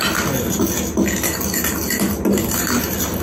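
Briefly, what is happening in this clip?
A utensil stirring flour and salt in a glass mixing bowl: faint scraping, with a few light taps against the glass.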